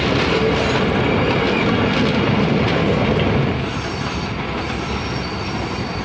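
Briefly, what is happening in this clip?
Rack railway train running close by, with loud wheel and running-gear noise and a squeal from the wheels.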